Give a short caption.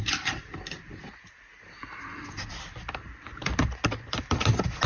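Plastic clicking and rattling as a vanity mirror light's lens cover is handled and pressed back into its housing.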